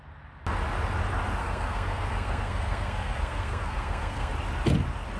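Steady low rumble of an idling car engine close by, cutting in suddenly just under a second in, with a single sharp knock about five seconds in.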